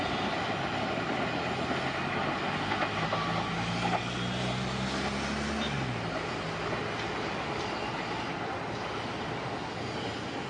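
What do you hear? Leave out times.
Passenger coaches of an express train rolling past on the track.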